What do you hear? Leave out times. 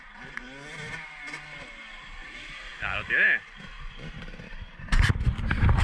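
Husqvarna 125 motocross bike's two-stroke engine revving up and down as it is ridden round a dirt track, with rises and drops in pitch through the throttle and gears.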